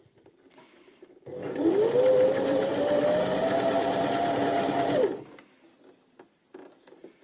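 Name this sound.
sewing machine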